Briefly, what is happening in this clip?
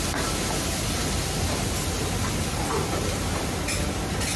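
Steady hiss of eatery background noise.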